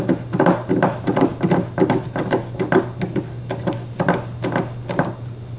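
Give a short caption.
Screwdriver driving the T25 Torx mounting screw into a chainsaw's plastic recoil starter pulley.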